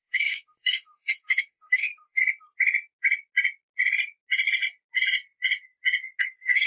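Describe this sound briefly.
Green aracari calling.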